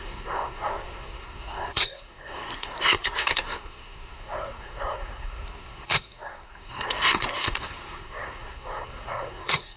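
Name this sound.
airsoft rifle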